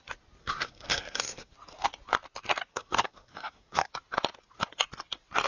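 Close-up eating sounds of braised marrow bone and its meat: a quick, irregular run of wet clicks, smacks and crackles from chewing and pulling at the sticky meat on the bone.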